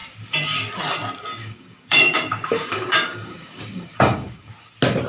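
Water poured from a jug into a steel kadai of curry, then a metal ladle clinking sharply against the pan and utensils several times.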